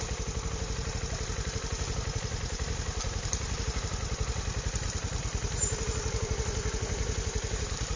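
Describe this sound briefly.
Trials motorcycle engine running steadily at low revs while the bike picks its way slowly over rough ground, with short throttle blips. A few sharp clicks and knocks come through.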